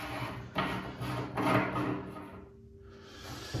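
Brass ceramic-disc tap cartridge being unscrewed by hand from a bath pillar tap, its threads scraping in three twists, then a small click near the end.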